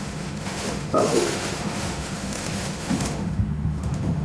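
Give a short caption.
A bag rustling and crinkling as it is handled and opened.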